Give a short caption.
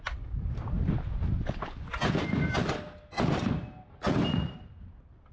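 Gunshots in quick irregular strings and pairs, the later ones from a Mossberg 930 semi-automatic 12-gauge shotgun fired at steel and clay targets.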